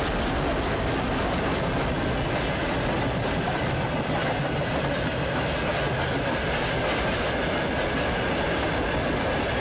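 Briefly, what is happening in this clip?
Freight train of open mineral hopper wagons rolling past close by: a steady rumble of wheels on rail with a continuous clickety-clack over rail joints and points.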